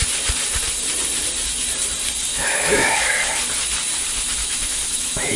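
Steady hiss, with a faint, soft sound about halfway through.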